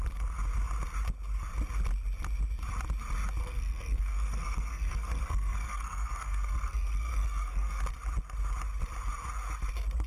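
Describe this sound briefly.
Mountain bike descending a bumpy dirt trail at speed: a loud, steady rumble of wind buffeting the bike-mounted camera's microphone. The bike and tyres rattle and knock over the bumps.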